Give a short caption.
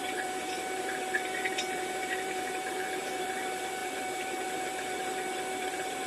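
Fieldpiece VP85 two-stage vacuum pump running steadily with a constant hum, pulling a vacuum on a refrigerant recovery tank.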